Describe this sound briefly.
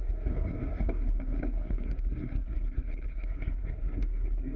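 Polaris RZR side-by-side's engine running under way, heard from a camera mounted on the vehicle, with a heavy low rumble.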